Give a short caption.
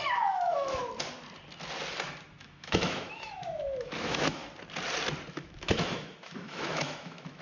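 Nerf Centurion Mega sniper blaster being primed and fired over and over.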